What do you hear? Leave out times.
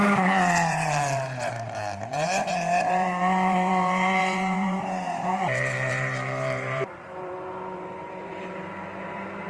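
Rally cars racing past on the road one after another, engines revving hard and changing pitch through the gears.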